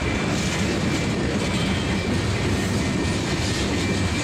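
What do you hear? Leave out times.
Freight train cars rolling past close by: a steady rumble of steel wheels on the rails, with a thin, steady high wheel squeal and scattered clicking as the wheels cross the rail joints.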